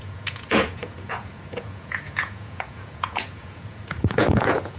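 Scattered light clicks and taps of objects being handled, then a louder cluster of knocks and rubbing about four seconds in as the recording camera is picked up and moved.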